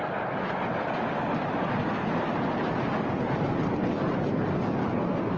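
HAL Tejas fighter's single General Electric F404 turbofan in flight, a steady rushing jet noise as the aircraft manoeuvres.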